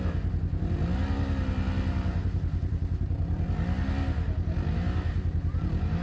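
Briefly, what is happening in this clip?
Side-by-side UTV engines running steadily close by.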